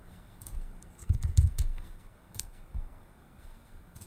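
Computer keyboard keystrokes and mouse clicks: a scatter of sharp clicks, with a few louder dull thumps about one and a half seconds in.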